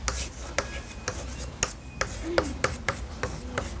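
Chalk writing on a blackboard: a run of faint, quick taps and short scratches as each stroke of the letters is made, a dozen or more in a few seconds.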